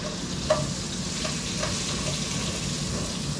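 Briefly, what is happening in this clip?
Sliced white onion sizzling as it fries in hot butter and olive oil in a skillet.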